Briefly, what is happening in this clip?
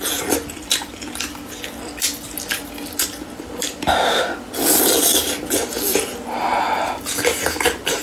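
Noodles in broth being slurped.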